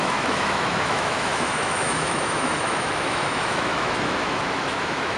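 Steady noise of busy city traffic, cars and buses running on a wide multi-lane avenue.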